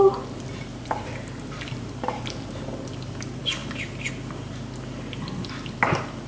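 Tomato-sauced fusilli sliding off a pan onto a plate, with soft wet squelches and scattered small clicks of the utensil against the pan, and a louder clack near the end.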